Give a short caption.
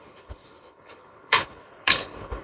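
Three sharp metal clicks as tools and small parts knock against a Honda Scoopy-i throttle body being taken apart.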